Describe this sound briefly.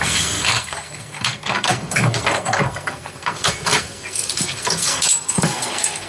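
A few spaced knocks like footsteps.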